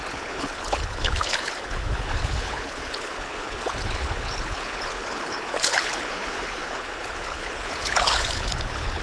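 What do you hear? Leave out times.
Steady rush of flowing river water.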